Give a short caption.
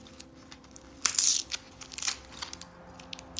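Tissue paper wrapped round a potted orchid crinkling and rustling as a stuck plastic plant label is tugged out of it.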